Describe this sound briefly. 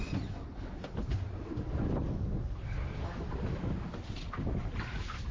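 Wind buffeting the microphone on an open fishing boat at sea, a steady low rumble.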